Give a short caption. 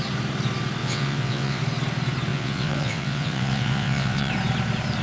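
A small engine idling steadily: a low rumble with a rapid flutter. Short, high, falling chirps of small birds come and go over it.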